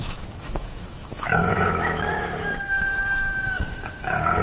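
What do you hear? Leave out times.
Berkshire sow growling, faint.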